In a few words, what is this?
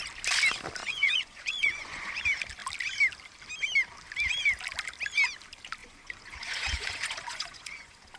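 oars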